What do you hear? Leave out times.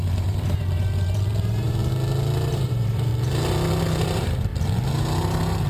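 Off-road mud trucks' engines running with a steady low drone.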